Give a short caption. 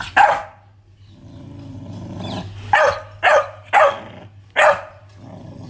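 Young American Pit Bull Terrier barking in about six short, sharp barks, with low growling in between. He is agitated and riled up over his food.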